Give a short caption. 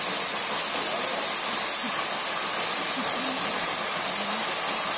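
Narrow mountain waterfall pouring down a rock face onto stones, a steady hiss and splash of falling water.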